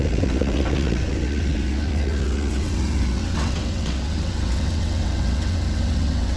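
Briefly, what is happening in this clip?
Hitachi ZX110MF excavator's diesel engine running steadily.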